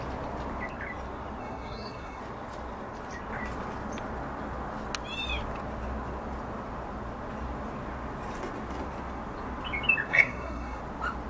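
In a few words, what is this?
songbird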